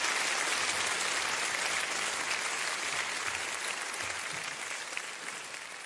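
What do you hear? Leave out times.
Audience applauding steadily.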